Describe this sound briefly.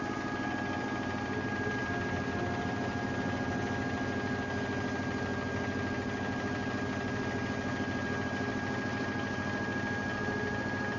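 Multipurpose grinding mill running steadily while grinding coffee beans, a constant machine drone with a steady high whine over it.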